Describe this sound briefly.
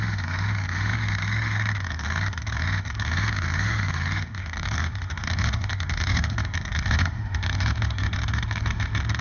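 Mega truck engine revving hard several times, its pitch climbing and falling.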